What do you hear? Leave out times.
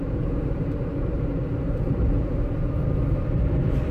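Steady low rumble of a car driving along a road at speed, with engine and tyre noise heard from inside the cabin.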